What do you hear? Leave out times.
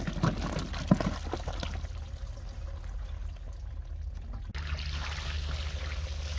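Water pouring and sloshing in a plastic basin.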